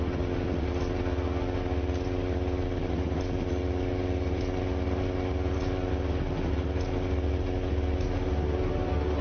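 Motorcycle engine running steadily as the bike cruises along, a low, even, pulsing rumble.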